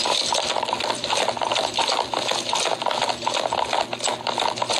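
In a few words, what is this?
footsteps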